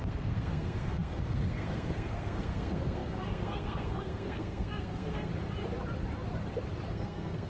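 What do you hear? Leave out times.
Boat engine running steadily, heard from aboard a boat moving along a river, with water rushing past and wind on the microphone.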